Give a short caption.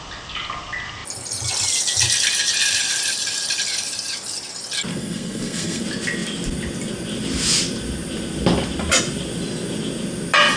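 Water poured from a plastic jug into a stainless steel pot, splashing steadily.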